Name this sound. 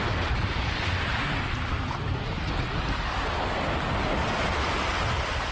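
ocean waves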